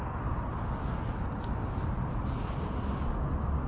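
Steady road traffic noise with a deep rumble, a little more hiss about two and a half seconds in.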